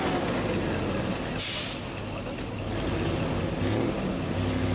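ZIL-131 6x6 off-road truck's engine working under load as it climbs a muddy slope. A short sharp hiss of air cuts in about one and a half seconds in, the engine eases off briefly and then picks up again, running steadily toward the end.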